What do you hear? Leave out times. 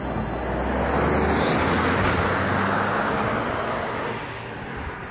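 A car driving past.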